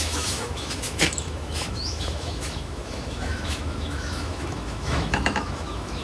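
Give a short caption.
A small white puppy nosing and pawing at the foot of a closed wooden door to be let in, giving a few faint clicks and scuffs, with a few faint thin squeaks now and then.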